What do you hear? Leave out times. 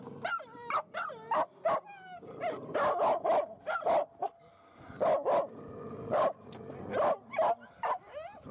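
Hunting dogs barking, yipping and whining, in many short calls one after another.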